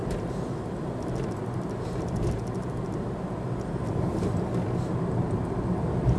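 Road noise heard from inside a moving car: a steady engine and tyre rumble, getting slightly louder near the end.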